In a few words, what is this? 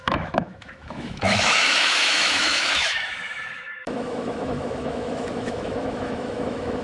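miter saw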